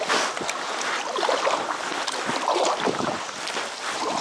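Canoe paddle strokes splashing in lake water, with wind buffeting the microphone and a couple of sharp knocks, the clearest about three seconds in.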